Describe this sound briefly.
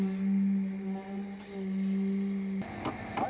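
Concrete poker vibrator running in freshly poured wall concrete: a steady hum that shifts slightly as the poker is worked.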